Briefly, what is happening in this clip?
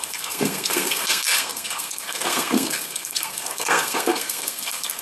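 Small watchmaker's hammer tapping on a brass plate laid on a steel bench block: a few single taps.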